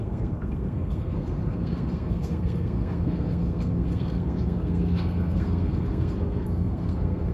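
Rainy-day outdoor ambience: a steady low rumble with a faint hum through it, and scattered light drips.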